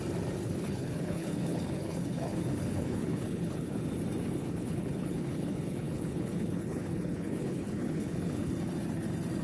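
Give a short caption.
Mill machinery running: a loud, steady mechanical drone with a low hum and a faint steady whine.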